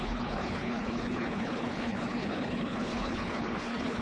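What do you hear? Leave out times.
Cargo truck's diesel engine running as the truck creeps slowly across a ferry's vehicle deck, over a steady low mechanical hum.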